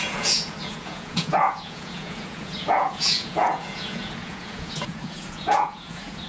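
A dog barking in short, separate yaps, about seven spread irregularly, the loudest near the end.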